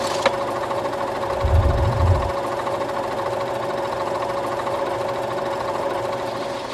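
Steady machine-like hum with a fine, rapid rhythmic clatter, a low thud about two seconds in, fading out near the end.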